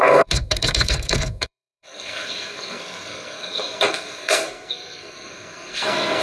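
A quick run of sharp clicks lasting about a second, then faint room tone with two light knocks, and a steady hiss that starts near the end.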